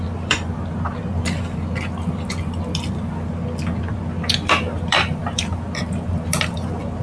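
Eating and utensil sounds: scattered sharp clicks from mouths and from spoons and forks against plates and glasses, a cluster of them about four and a half seconds in, over a steady low hum.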